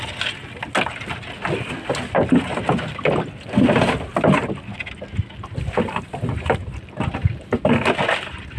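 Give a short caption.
Irregular knocks and clatter as a collapsible net crab trap is shaken out over a plastic tub, with crabs and fish dropping into the tub and the netting rustling.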